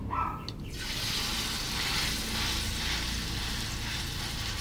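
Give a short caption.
Banana and sweet potato fritter batter sizzling as it fries in hot oil in a small pan.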